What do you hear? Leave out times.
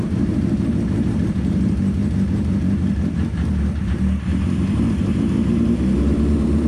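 Honda CB550's air-cooled inline-four engine starting on the electric starter after a top-end gasket job.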